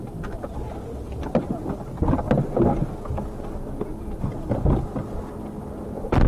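Steady low rumble of a stationary car heard through its dashcam microphone, with scattered knocks and one loud thump about six seconds in.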